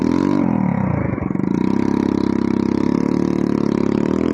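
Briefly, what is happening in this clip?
Small motorcycle engine running close up, its pitch rising and falling as it is revved.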